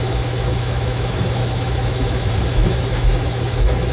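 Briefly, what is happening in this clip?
Ninja Foodi air fryer running with a steady hum and a rattle from something it is pressed against vibrating.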